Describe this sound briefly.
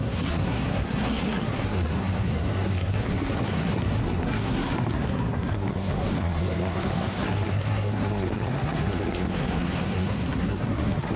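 DJI Phantom 2 quadcopter's electric motors and propellers buzzing in flight, heard from the GoPro mounted on the drone itself. The buzz is steady, its pitch shifting up and down now and then as the motors speed up and slow down.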